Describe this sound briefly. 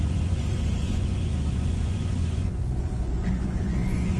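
Heavy diesel semi-truck engine running steadily at highway speed, with tyre and road noise, heard from inside the cab.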